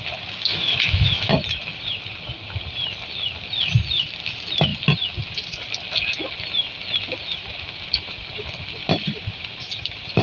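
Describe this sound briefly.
Egg-noodle pakoras deep-frying in hot oil in an iron kadai.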